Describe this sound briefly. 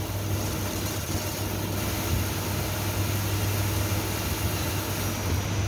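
CNC lathe running, turning a steel hydraulic-jack sleeve under coolant spray.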